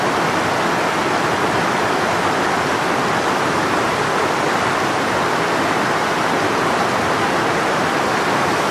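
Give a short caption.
Rushing water of a rocky mountain stream.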